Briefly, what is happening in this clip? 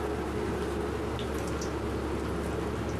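Vegetable balls deep-frying in hot oil in a steel kadai: a steady bubbling sizzle, with a few light clicks.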